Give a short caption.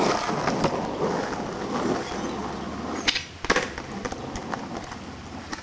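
Skateboard wheels rolling on rough concrete in several long stretches, broken by sharp clacks of the board hitting the ground during tricks.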